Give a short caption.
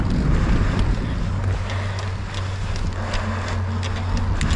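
Cyclocross bike being ridden at race pace: tyres rolling over the course with the bike's clicks and rattles, and wind buffeting the microphone.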